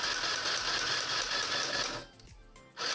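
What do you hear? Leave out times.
CHILLAXPLUS SM201 mini electric sewing machine stitching at its fast speed, a rapid, even mechanical clatter from the needle mechanism.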